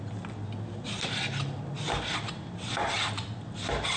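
Chef's knife chopping raw pork belly on a wooden cutting board: about four separate knocks of the blade on the board, unevenly spaced.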